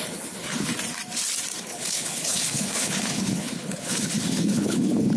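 Dry grass and corn stalks rustling and crackling as they are trampled and pushed aside by hand, in a run of short irregular crackles.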